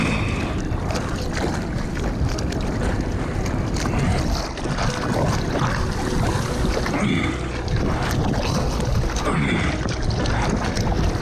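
Water sloshing and splashing around a surfboard as the surfer paddles out, a louder splash of a hand stroke every few seconds, with wind on the microphone.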